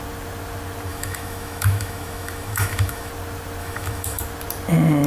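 Computer keyboard and mouse being used: a few scattered single key and button clicks over a faint steady electrical hum.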